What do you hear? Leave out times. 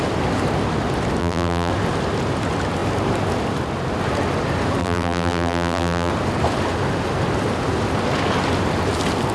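Propeller wash from a ferry's stern churning and splashing steadily against a concrete quay wall while the ship manoeuvres at its berth, over a low steady rumble from the ship.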